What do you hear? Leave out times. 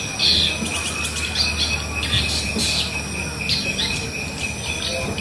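Swiftlets twittering.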